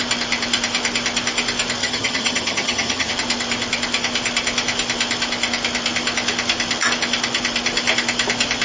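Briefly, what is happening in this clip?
Toaster oven running as a reflow oven: rapid, even ticking, typical of its wind-up mechanical timer, over a steady low hum.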